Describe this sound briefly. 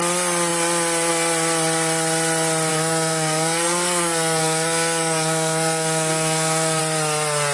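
Husqvarna 345 chainsaw's 45 cc two-stroke engine running at high revs while cutting through a log round, its pitch sagging slightly now and then under load.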